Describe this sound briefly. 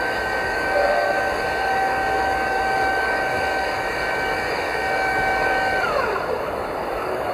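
Electric hydraulic pump motor of a Manitou 105 VJR2 vertical mast lift whining as it raises the platform.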